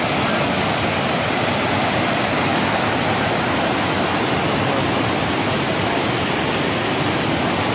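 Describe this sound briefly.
Waterfall in flood, with muddy monsoon water pouring over broad rock ledges and cascades: a steady, even rush of water.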